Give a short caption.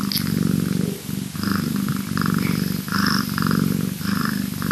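Cat purring: a steady, continuous low rumble.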